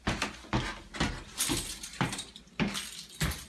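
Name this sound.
footsteps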